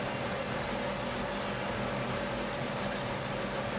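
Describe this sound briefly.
CNC milling machine table traversing under power in two runs, a steady high hiss from the axis drive as the dial indicator sweeps along the vise jaw to check its alignment.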